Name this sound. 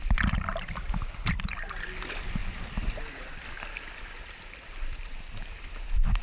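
river water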